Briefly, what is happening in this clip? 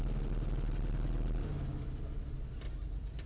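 A 1965 Dodge D500's 318 poly V8 runs under load as the truck drives, heard from inside the cab.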